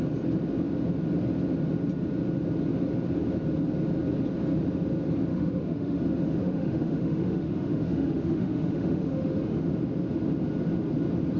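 Steady loud cabin noise of a Boeing 737-700 during the climb after takeoff. Its CFM56-7B turbofan engines make a constant deep rumble with a couple of faint steady whining tones over it.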